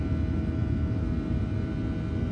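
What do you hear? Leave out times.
Cabin noise of a Boeing 737-800 with its CFM56-7B turbofan engines running steadily: a loud, even rumble with a steady whine of several tones above it.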